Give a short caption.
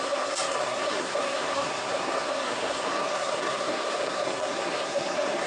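Arc welding of stainless steel from an inverter welder: a steady hum with a constant whine over it, and a few short bursts of arc hiss.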